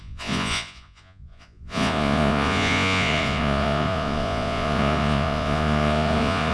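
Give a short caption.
Small engine of a KOSHIN EP-10P engine power sprayer, pull-started: three short bursts from the recoil starter.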